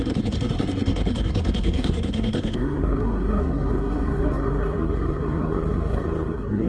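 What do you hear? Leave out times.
Off-road vehicle engines in three edited cuts.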